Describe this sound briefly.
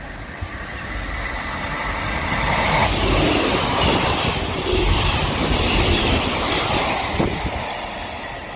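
South Western Railway electric multiple unit running past on the track.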